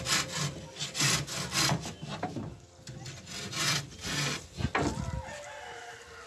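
Hand saw cutting a wooden plank, a run of quick rasping strokes that stops about four and a half seconds in. A rooster crows in the background near the end.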